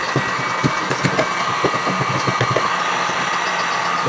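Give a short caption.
Electric heat gun running steadily, its fan blowing hot air onto a polyethylene kayak hull to melt filler rod into a crack, with scattered sharp clicks over the steady blowing.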